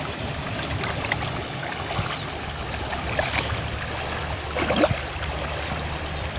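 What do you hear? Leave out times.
Shallow river water running over stones, with splashing as someone wades through it and a few sudden louder splashes or knocks. High-pitched chirping runs faintly in the background.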